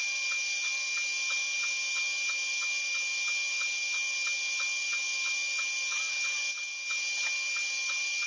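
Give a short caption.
CNC router spindle whining steadily at one high pitch.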